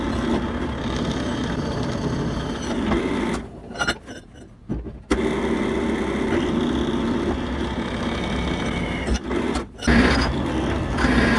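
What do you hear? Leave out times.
A shop power tool running on metal for long stretches with two short pauses.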